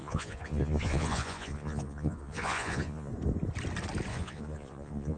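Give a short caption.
Water splashing and sloshing around a hand and a bream as the fish is lowered into the water and released.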